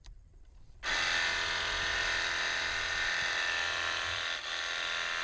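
Battery-powered VEVOR cordless pressure washer starting about half a second in and running steadily with a round rinsing nozzle fitted. Its electric pump gives a whine over the hiss of the water spray, and both cut off suddenly at the end.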